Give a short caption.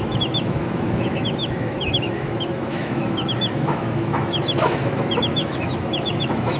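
Eighteen-day-old Aseel chicks peeping: short high cheeps in quick runs of three to six, repeated throughout, over a steady low background hum.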